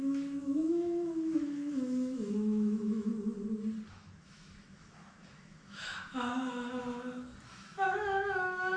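A woman singing wordless background-vocal lines, the voice alone with no backing track heard. A long held phrase steps down in pitch over about four seconds; after a pause come two shorter phrases, the last sliding down at its end.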